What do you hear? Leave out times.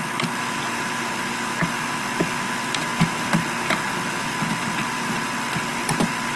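Computer keyboard and mouse clicking.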